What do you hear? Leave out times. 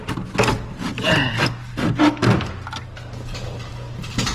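Irregular knocks, clicks and scraping from hand tools and parts being handled in an engine bay, over a steady low hum.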